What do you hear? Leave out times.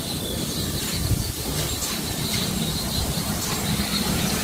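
Outdoor ambience: wind rumbling unevenly on the microphone, with a faint high steady insect hum.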